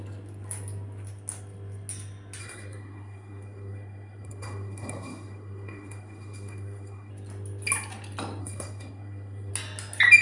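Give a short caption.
A wet rainbow lorikeet moving about its wire cage: scattered clicks and clatters of beak and feet on the metal bars, perches and plastic dish.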